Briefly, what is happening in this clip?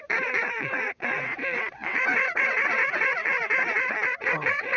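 Duck and goose calling: a fast, even run of short quacks.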